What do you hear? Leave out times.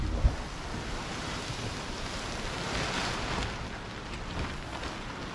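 Wind buffeting the microphone over the rustle and flap of a nylon spinnaker's cloth as the sail is unrolled and fills.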